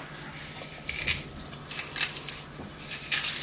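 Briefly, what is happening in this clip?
A small knife paring a raw apple held in the hand.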